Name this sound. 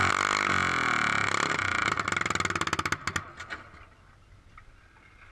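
tractor engine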